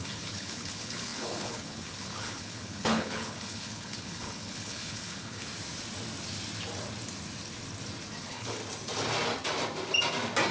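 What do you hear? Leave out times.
Dosa batter sizzling on a hot flat griddle.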